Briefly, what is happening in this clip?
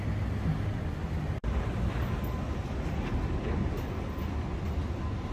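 Steady city street traffic: a low rumble of engines and tyres on wet pavement.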